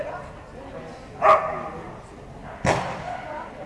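A dog barks twice, sharp barks about a second and a half apart, the first the louder, over people talking.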